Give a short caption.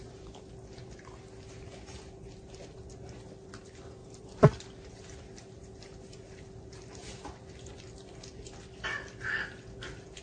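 Golden retriever puppies eating from food pans: soft lapping and smacking throughout.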